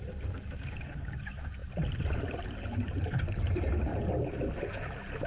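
Underwater water noise picked up by a submerged camera: a dense, crackling bubbling and gurgling.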